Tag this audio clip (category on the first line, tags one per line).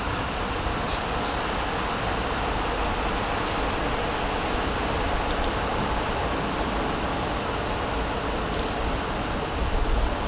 Soundscapes > Nature
phenological-recording
natural-soundscape
nature
meadow
raspberry-pi
alice-holt-forest
field-recording
soundscape